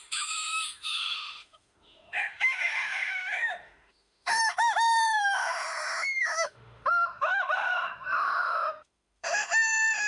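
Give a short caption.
Roosters crowing.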